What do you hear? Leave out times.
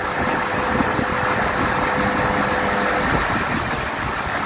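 Scania R tractor unit's diesel engine running while its hydraulic loader crane moves the boom.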